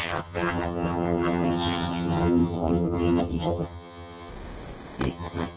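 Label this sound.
splash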